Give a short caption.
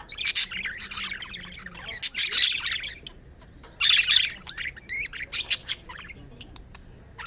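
Caged budgerigars chirping and chattering.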